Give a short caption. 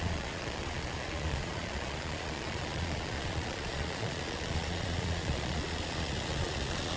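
Mountain stream cascading over rocks in a small waterfall.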